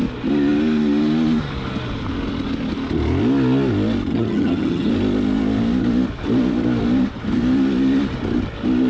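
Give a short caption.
Enduro dirt bike engine revving up and down over and over as the throttle is worked on a trail, with short drops in level where the throttle is rolled off.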